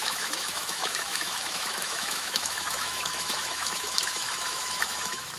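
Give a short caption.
Water rushing along a small stream after heavy rain.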